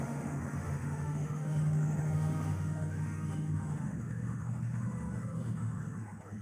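Low, steady engine hum that swells to its loudest about two seconds in and dies away shortly before the end.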